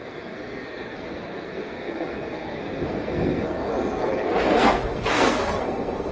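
Shallow surf washing up over sand, with wind noise on the microphone. The wash swells through the clip, with two louder hissing rushes of water near the end.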